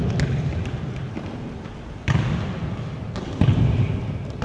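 Futsal ball being kicked and bouncing on a sports-hall floor: about five sharp thuds, the first light and the rest heavier, each ringing on in the echoing hall.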